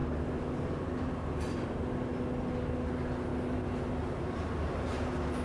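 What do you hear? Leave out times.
Large dairy-barn ventilation fans running: a steady mechanical hum with a low drone and a few constant tones, and no change in pitch.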